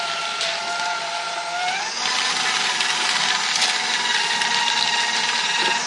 This is the sound of a paper shredder dealing with varying amounts of paper until one too many sheets are added.